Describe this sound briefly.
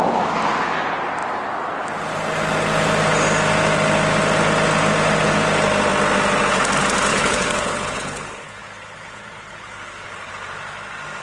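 Renault Ceres tractor's diesel engine running at steady working revs while it pulls a topper through rushes.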